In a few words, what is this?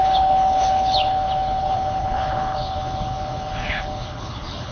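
doorbell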